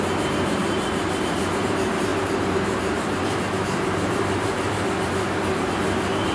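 Stylus scribbling rapidly back and forth on a touchscreen, a steady rubbing, blacking out text.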